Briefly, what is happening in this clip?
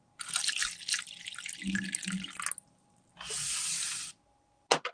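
Close-up handling sounds of a plastic eyeshadow palette: scattered clicks and taps, with bursts of scratchy scraping.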